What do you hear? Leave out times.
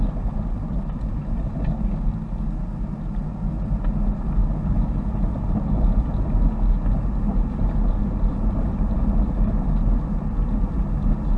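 Inside a car's cabin while driving on a gravel forest track: engine drone and tyre rumble over loose gravel, rough and uneven.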